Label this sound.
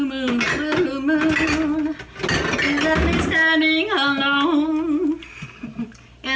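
humming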